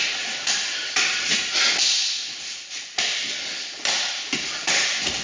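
Kicks and blocks landing in a two-person karate drill: a string of sharp slaps and thuds of legs and arms striking the body, eight or nine hits at an uneven pace of about one or two a second.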